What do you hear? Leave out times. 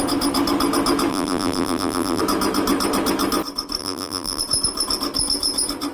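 Holzmann ED 750 FDQ metal lathe running while a parting tool is fed into a stainless-steel sleeve.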